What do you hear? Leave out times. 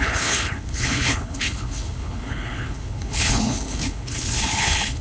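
Shave It Shadow double-edge safety razor with an RK chromium blade cutting two and a half days of stubble through lather on the first pass.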